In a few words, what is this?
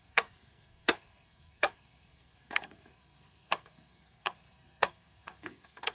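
chopping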